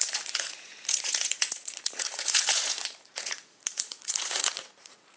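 Crinkly wrapper of an individually wrapped Nestlé Crunch Snack wafer bar crackling in irregular bursts as it is pulled open by hand, stopping about four and a half seconds in. A single sharp click follows about a second later.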